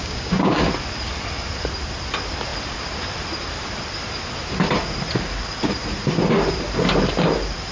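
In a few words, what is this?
knocks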